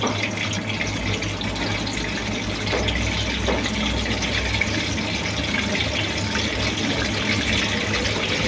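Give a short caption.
Chicken potli deep-frying in hot oil: a steady sizzling hiss with fine crackles, growing a little louder as the oil temperature is raised.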